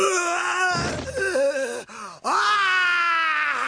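An anime character's voice crying out in two long, drawn-out groaning wails, the second held for over a second with a slowly falling pitch.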